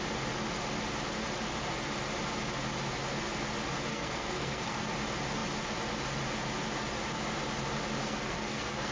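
Steady background noise of a running fan: an even hiss with a faint low hum, unchanging throughout.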